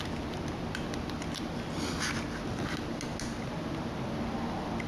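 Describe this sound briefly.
Small sharp clicks and brief scratches of a precision screwdriver tip working at the plastic ribbon-cable connector latches on a compact camera's circuit board, flipping them open.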